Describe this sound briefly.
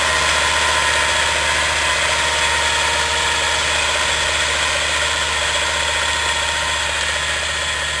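SAME Laser 100 tractor's diesel engine running steadily under load as it pulls a disc plough, slowly fading as it moves away.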